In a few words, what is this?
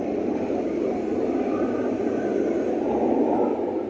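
traffic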